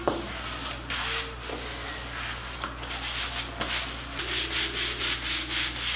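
Self-tanning mitt rubbing tanning lotion over bare skin in repeated swishing strokes, several a second toward the end, with one small click about a quarter second in.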